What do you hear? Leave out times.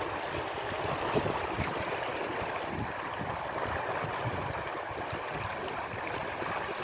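Small waves of the Gulf of Finland lapping and washing over a shallow, boulder-strewn shore, a steady hiss of moving water.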